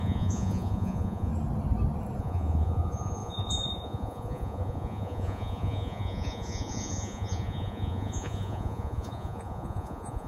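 Outdoor ambience: birds chirping now and then over a faint, steady low hum.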